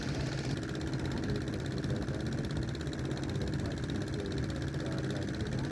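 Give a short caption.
Boat engine running steadily under way, a loud, even drone with a rapid regular pulse.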